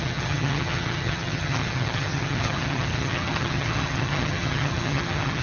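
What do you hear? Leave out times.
Moll paper-folding machine line running steadily, plow-folding, buckle-folding and knife-folding sheets of paper: a constant mechanical hum with a strong low drone.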